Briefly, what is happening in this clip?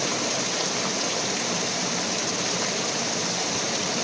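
Steady, even rush of water with a bright hiss, unbroken throughout.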